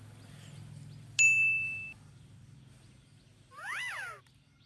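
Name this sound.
ding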